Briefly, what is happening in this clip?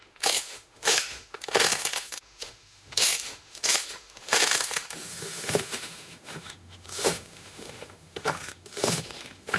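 Hands pressing, squeezing and kneading slime, making rapid trains of crackling and popping clicks.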